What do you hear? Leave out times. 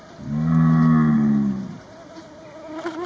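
Indian gaur calling with deep, moo-like lows.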